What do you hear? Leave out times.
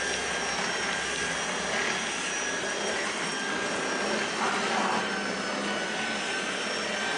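Tineco Pure ONE S11 cordless vacuum running steadily with its mini brush roller on stair carpet: an even rush of air with a steady high whine.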